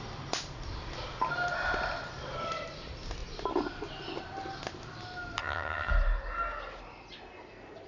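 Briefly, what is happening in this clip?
Chickens around a farmyard, with a rooster crowing a few times and hens clucking, over scattered knocks.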